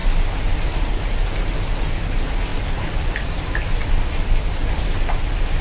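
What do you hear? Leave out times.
Steady light rain falling, an even hiss sprinkled with many small ticks of drops striking surfaces.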